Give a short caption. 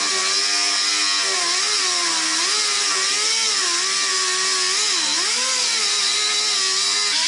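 Pneumatic cutoff tool with an abrasive disc cutting into an exhaust pipe: a loud steady whine whose pitch wavers up and down as the disc bites.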